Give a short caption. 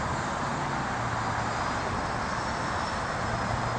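Boeing 737-600's CFM56-7B turbofan engines running at low taxi thrust, a steady rushing jet noise with a faint high whine.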